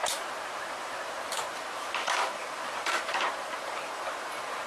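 Small metal parts of a YS F-120 model engine's cylinder head clicking and tapping as they are handled and fitted by hand: about five light clicks, the loudest a little past halfway, over a faint steady hiss.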